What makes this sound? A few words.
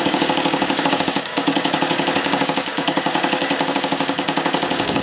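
power hammer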